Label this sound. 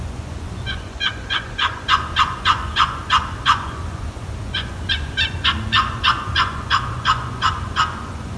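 box call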